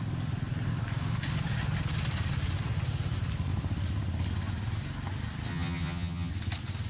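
Motorcycle engine idling steadily, a low even running sound with a fast fine pulse, while dry leaves crackle and rustle now and then under scampering monkeys.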